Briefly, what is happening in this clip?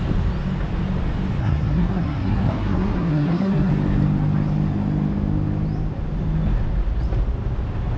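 City street traffic noise: a steady, loud rumble with the hum of motor vehicle engines heard from a moving bicycle.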